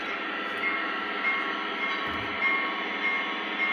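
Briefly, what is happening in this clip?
Lionel O-gauge SD70ACe diesel locomotive running, its onboard sound system playing a steady diesel engine drone through a small speaker.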